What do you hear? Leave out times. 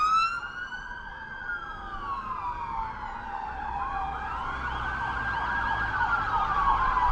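Sirens of several London police vans and cars responding, their wails rising and falling out of step with one another.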